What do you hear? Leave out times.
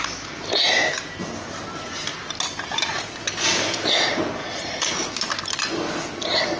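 Plastic Lego bricks being handled and pressed onto a baseplate: irregular clicks and taps scattered through, with a few short rustles.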